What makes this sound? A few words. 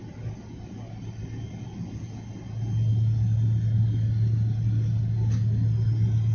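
airliner engine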